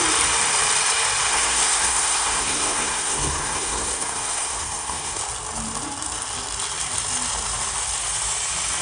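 Maize-flour batter sizzling in a hot, oiled non-stick frying pan as it is poured in: a steady high hiss that slowly fades.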